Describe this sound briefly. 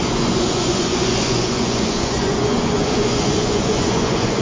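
Taiwan High Speed Rail 700T train pulling out of an underground station and accelerating past: a loud, steady rush of wheels and air, with a whine that rises steadily in pitch as the train gathers speed.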